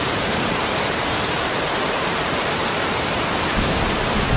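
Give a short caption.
Steady, dense hiss of heavy rain.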